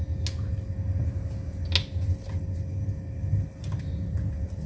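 Steady low rumble of a lit gas burner heating a small pan of coconut oil, with a faint steady hum and a few light clicks, the oil not yet sizzling.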